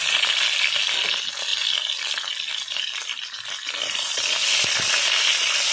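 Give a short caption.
Bay leaves, chives and ginger sizzling in hot oil in a black wok, with a spatula stirring and scraping them now and then.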